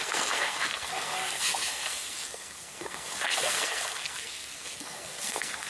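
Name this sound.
waves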